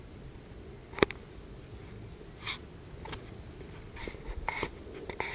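Handling noise on the camera: scattered clicks and knocks, one louder about a second in, then a run of rubbing and scratching near the end.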